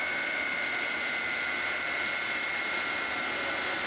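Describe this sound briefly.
Jet aircraft engines running with a steady roar and a high whine.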